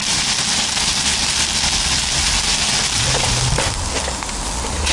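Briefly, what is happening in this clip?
Lamb rack chops sizzling on a grill grate over charcoal, a steady hiss with fat crackling and popping.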